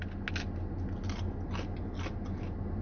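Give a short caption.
Someone eating ice cream from a waffle cone at close range: irregular short clicks and crunches of biting and mouth sounds, over a steady low hum.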